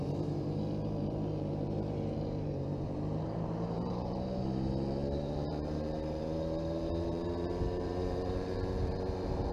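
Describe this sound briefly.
Vintage 50cc two-stroke moped engine running under way.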